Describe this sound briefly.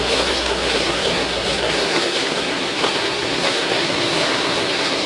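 Heavy tropical-storm rain pelting a car's roof and windshield, heard from inside the car as it drives, a loud steady hiss.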